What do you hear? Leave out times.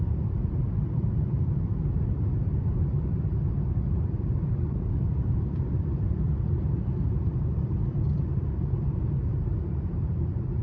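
Boeing 737-800 cabin noise during landing: a steady low rumble of engines and airflow.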